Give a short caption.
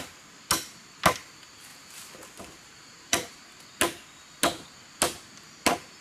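Machete chopping into a thin wooden pole on the ground.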